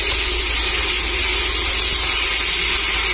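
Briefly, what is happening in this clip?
Hand-held gas cutting torch hissing steadily as it cuts metal at a truck's wheel.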